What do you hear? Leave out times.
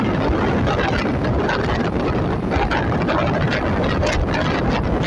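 Wind rushing and buffeting on the microphone of a moving vehicle, with the steady rumble of travel along the road underneath.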